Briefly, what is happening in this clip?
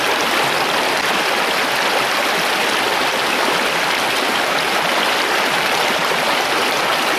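Shallow mountain stream rushing and splashing over rocks and stones: a steady, even water hiss that doesn't change.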